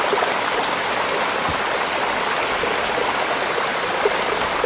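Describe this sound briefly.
A small mountain stream rushing steadily down over rock slabs in little cascades.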